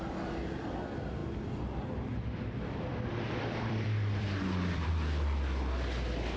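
A Lockheed C-130 Hercules's four turboprop engines and propellers in a low fly-by. The sound swells as the aircraft passes, is loudest about three and a half to five and a half seconds in, and drops in pitch as it goes away.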